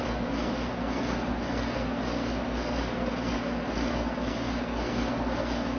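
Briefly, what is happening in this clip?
2019 Rheem central air-conditioner condenser running.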